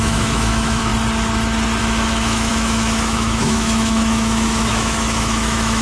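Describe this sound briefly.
Hydraulic straw baler's motor and pump running steadily as a hum.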